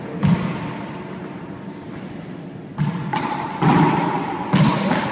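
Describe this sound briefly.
A rubber handball slapped by hand and smacking against the walls and floor of an enclosed court, each hit echoing.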